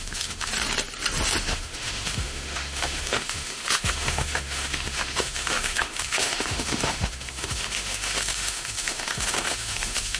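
Bubble wrap and plastic packaging being handled and pulled open by hand, a continuous run of crackles and rustles.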